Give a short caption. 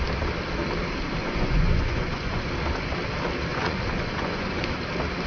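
Steady rain falling.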